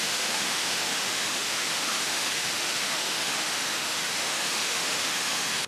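Waterfall: a loud, steady rushing hiss of falling water that cuts off suddenly just before the end.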